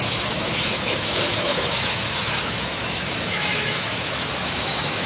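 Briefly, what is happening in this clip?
Water from a garden hose spraying and splashing onto a small tractor and the wet paving, a steady hiss.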